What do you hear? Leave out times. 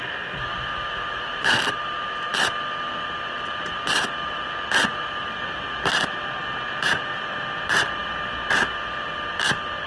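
Stick welding on thin-walled square tube.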